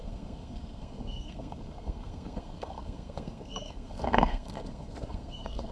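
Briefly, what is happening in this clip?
Dogs moving and sniffing close by through grass and mud.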